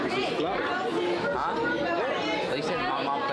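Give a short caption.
Voices talking over the steady chatter of a busy restaurant dining room.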